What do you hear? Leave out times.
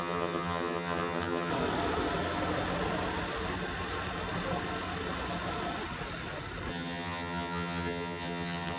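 Motorcycle engine running under way on a winding road, with a steady rush of wind and road noise.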